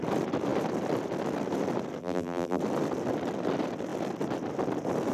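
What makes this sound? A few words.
wind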